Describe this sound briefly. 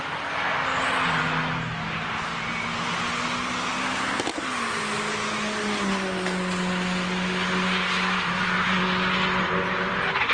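Several cars driving hard through a bend one after another, their engines revving up and down with the gear changes as they brake and accelerate. At times two engines overlap.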